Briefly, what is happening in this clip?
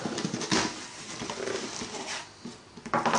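A cardboard shipping box being opened by hand: packing tape slit and torn, cardboard flaps rustling and scraping.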